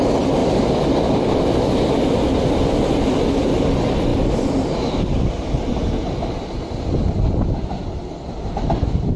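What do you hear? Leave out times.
Tobu 10000-series electric commuter train running alongside the platform: a steady loud rumble of wheels and running gear with a low hum.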